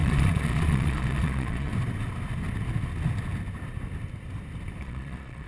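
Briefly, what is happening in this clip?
Honda Forza 125 scooter on the move: its single-cylinder engine drone mixed with wind rushing over the microphone and road noise.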